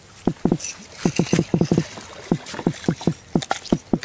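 Short, dull knocks in irregular clusters, several a second, as a bull redfish is held in a lip gripper against the boat's side and unhooked.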